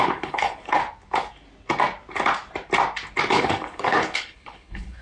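Golden retriever chewing and biting a small plastic bottle, working at its screw cap to get it open. It makes a dozen or so irregular crunches and clicks of teeth on plastic, which thin out near the end.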